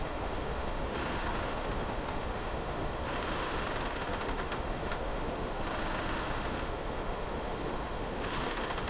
Rue de Beauregard, Saint-Bonnet-le-Chastel, France - Scary field recording
Wind, bells, tree craking, strange noises in the evening in the forest. I had to leave I was so scared.
France métropolitaine, France, 28 August 2021